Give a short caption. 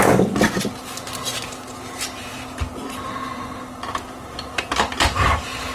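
Plastic camcorder cabinet panels being handled and pressed into place.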